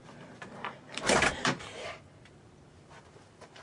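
A short loud clatter of knocks and rustling about a second in, as a lever-handled door is pushed open and people brush through the doorway.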